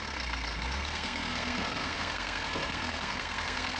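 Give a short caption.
Hydraulic excavator's diesel engine running steadily as its bucket digs into the forest floor.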